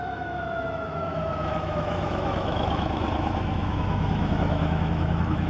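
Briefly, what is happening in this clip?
Fire trucks' mechanical sirens: one winds down.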